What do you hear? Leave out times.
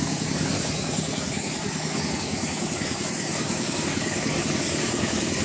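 Wet sandblasting rig at work: the engine of the air compressor runs steadily under the loud, continuous hiss of the water-and-sand jet from the blast nozzle.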